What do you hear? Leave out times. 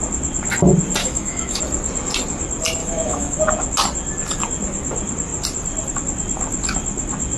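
Close-up mouth sounds of a person drinking and eating by hand: scattered soft clicks and smacks.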